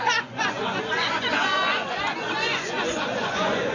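Crowd chatter: several voices talking and calling out over one another, with no single voice clear.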